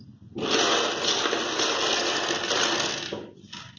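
Many small plastic building blocks clattering and rattling against each other for about three seconds, dying away near the end.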